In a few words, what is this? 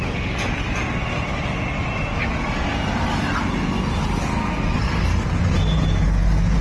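vehicle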